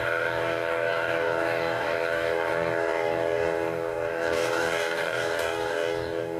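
Mini pocket thermal printer's paper-feed motor running while it prints a photo: a steady whine of several tones that fades slightly near the end.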